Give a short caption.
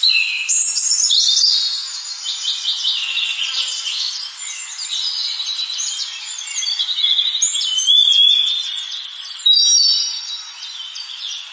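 A chorus of several songbirds singing over one another.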